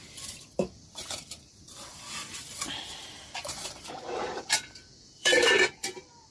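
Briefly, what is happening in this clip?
Metal cooking pots and utensils knocking and clinking.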